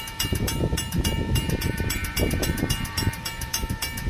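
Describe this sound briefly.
Safetran mechanical railroad-crossing bell ringing in rapid, even strokes while the crossing is activated, with gusts of wind rumbling on the microphone.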